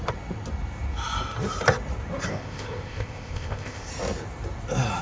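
Scattered metallic clicks and ticks of hand tools working at a spark plug deep in a car's engine bay, with one sharp clink about two seconds in and a few short scraping rasps, over a steady low rumble.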